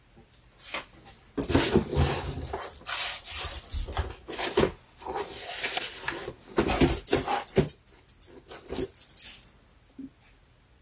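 Cardboard box and paper being handled and turned over: irregular rustling and scraping of cardboard with small knocks, starting about one and a half seconds in and stopping near the end.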